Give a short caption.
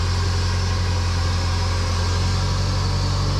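Pushback tug's engine running steadily during an aircraft pushback, its low hum stepping up and down a few times, with a steady high whine above it.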